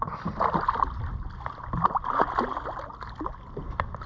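Irregular splashing and sloshing of water as a hooked snapper thrashes at the surface beside a kayak.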